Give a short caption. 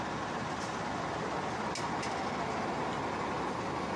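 Transit buses and traffic going by.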